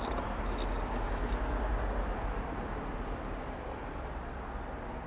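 Wet Satanite refractory mortar being smeared by gloved hands onto a soft fire brick, with a few faint clicks, over a steady low rumble.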